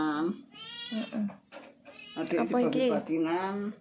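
A domestic cat meowing several times: a short call at the start, a brief one about a second in, and a longer drawn-out meow in the second half.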